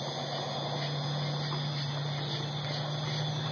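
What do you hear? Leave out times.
Night insect chorus: crickets chirping in a steady, evenly pulsing high trill, with a low steady hum underneath.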